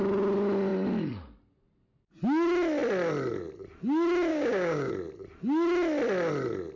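A man's voice screaming loudly: one long held yell that breaks off about a second in, then three near-identical yells, each rising and then falling in pitch, about a second and a half apart.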